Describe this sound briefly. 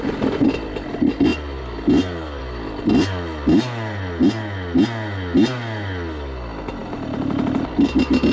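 A 2006 Honda CR85's 85 cc two-stroke single-cylinder engine being ridden and revved.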